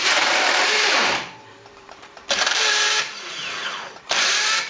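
BMW boxer motorcycle's electric starter pressed three times, each time spinning with a harsh grinding whir that cuts off and winds down with a falling whine, the engine not starting. The noise is the sign of a damaged flywheel ring gear.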